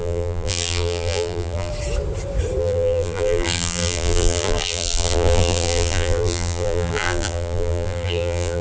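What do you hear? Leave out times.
Pigeons cooing in a steady run of short, low, repeated notes, with a few brief higher bird chirps early on. Several short bursts of rustling noise break in.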